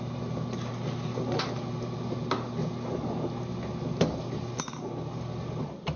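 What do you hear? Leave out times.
Frigidaire dishwasher running mid-cycle, its pump giving a steady hum, with scattered clicks and knocks from hands and a wrench working at the base of the machine.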